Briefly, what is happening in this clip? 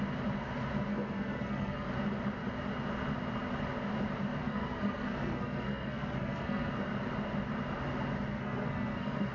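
Kintetsu 9020 series electric train running at speed, heard from inside the car: a steady rumble of wheels and running gear with a faint steady high whine over it.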